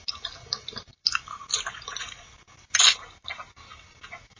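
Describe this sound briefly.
Close-miked mouth sounds of eating boiled artichoke leaves: wet chewing and leaves drawn between the teeth, with many small sharp clicks.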